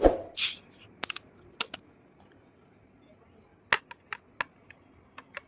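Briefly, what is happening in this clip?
A soft-drink bottle and a drinking glass being handled.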